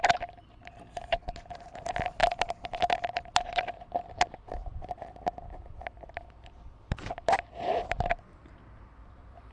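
A quick, irregular run of clicks and knocks, as of objects being handled close to the microphone, over a steady tone. All of it stops about eight and a half seconds in.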